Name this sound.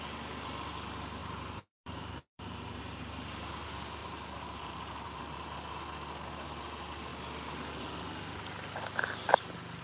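background noise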